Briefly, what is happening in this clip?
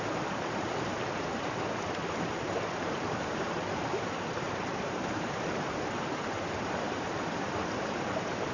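Steady rush of a flowing stream, water running without a break.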